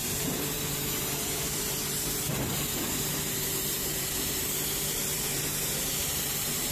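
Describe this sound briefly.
Air-fed gravity spray gun hissing steadily as it sprays paint onto a car's body panel.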